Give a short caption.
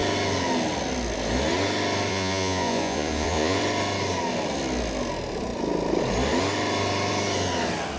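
VW 2.0 TDI CBBB four-cylinder common-rail diesel engine revved up and down repeatedly, each rev rising and falling in pitch.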